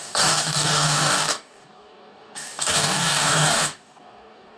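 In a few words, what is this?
welder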